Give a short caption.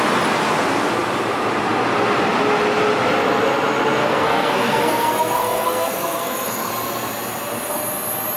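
Taiwan Railways train running past, a steady rumble with whining tones that slowly shift in pitch.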